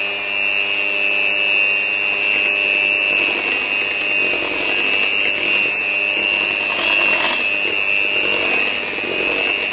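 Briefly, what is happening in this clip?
Electric hand mixer running steadily with a high whine, its beaters churning brownie batter in a glass bowl.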